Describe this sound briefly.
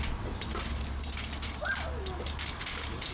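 Irregular light clicks and ticks of desiccant granules being tapped and scraped out of an aluminium spacer bar onto a foil tray. The desiccant is damp, so it comes out reluctantly in small bits.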